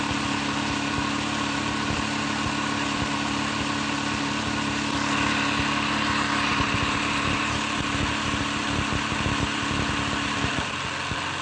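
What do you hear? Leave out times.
LEGO engine model turned by a LEGO electric motor: the motor whirs steadily while the plastic pistons, crank and gears clatter in quick ticks.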